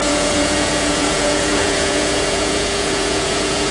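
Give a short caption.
Four-spindle CNC router cutting a wood panel: a steady whine from the spindles.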